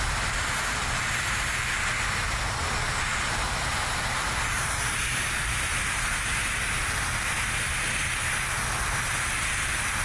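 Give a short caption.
Iwata Revolution airbrush spraying, compressed air hissing through the nozzle.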